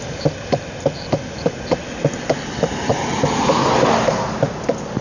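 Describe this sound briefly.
Skateboard wheels rolling on a concrete sidewalk.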